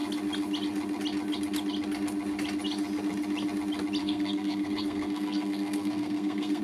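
Baby chicks peeping: many short, high peeps scattered through, over a steady low hum that pulses quickly and evenly.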